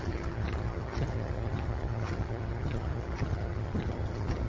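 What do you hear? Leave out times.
Footsteps of a person walking along a dirt and leaf-strewn forest trail: an even run of steps over a low steady rumble on the microphone.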